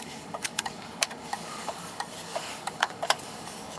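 Scattered light clicks and taps, unevenly spaced, from a gloved hand handling the plastic controls and trim around the steering wheel and dash in a car cabin, over a steady low hum.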